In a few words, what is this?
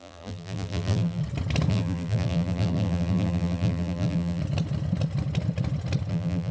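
motorcycle engine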